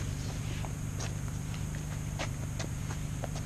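Light, irregular knocks and scuffs of a sheet of 3/4 inch plywood being handled and slid out of the back of a van, with footsteps on the road.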